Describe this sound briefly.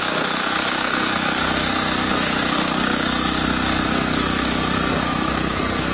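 Homemade bandsaw sawmill running on its diesel engine, with a steady engine hum and a high blade whine.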